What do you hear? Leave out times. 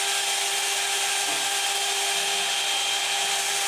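High-frequency spindle of a MillStep PA1050 CNC engraving machine running a 60° engraving cutter through a plastic sheet, engraving lettering at high feed. A steady whine with a few held tones under a loud, even hiss.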